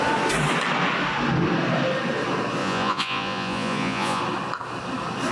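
Lightweight hammer dropped onto a piece of solid oak base moulding, giving short sharp knocks: a quick double strike about halfway through, then single strikes near the end. The knocks come over steady factory background noise.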